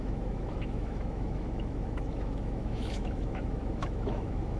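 Steady low hum inside a car cabin, with a few faint, short clicks.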